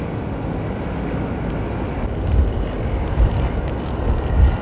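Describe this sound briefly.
Strong blizzard wind blowing steadily.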